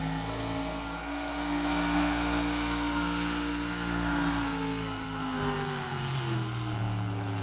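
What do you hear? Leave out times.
A two-wheel-drive pickup truck's engine running hard in a truck pull. Its pitch rises and dips in waves.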